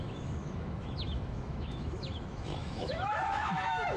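A startled passer-by screams in fright about three seconds in: one loud, high, arching cry lasting just over a second.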